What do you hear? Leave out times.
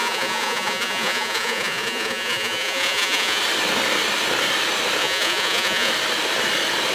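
Electric hand mixer running steadily, its beaters whisking a batter of eggs, sugar, oil and powdered milk.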